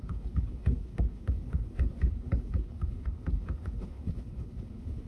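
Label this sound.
colored pencil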